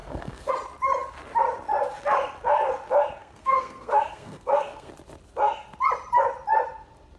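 West Siberian laika barking: a steady run of short barks, two or three a second, starting about half a second in and going on for some seven seconds.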